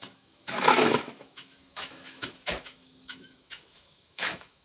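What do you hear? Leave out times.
Insects chirring steadily at a high pitch, with a run of short sharp strokes.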